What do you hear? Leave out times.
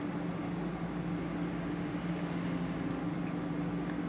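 Steady cabin drone of a Boeing 777-300 taxiing after landing: engine and air-conditioning noise, a constant hum with two steady low tones.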